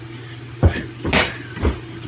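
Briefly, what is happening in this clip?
A small ball bouncing and knocking against a mini basketball hoop: a string of separate thuds and knocks.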